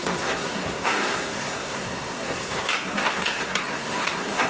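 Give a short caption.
Metal utensils stirring and scraping in metal saucepans, with scattered clinks, over the sizzle of food cooking in pans on gas burners. A steady low hum runs underneath.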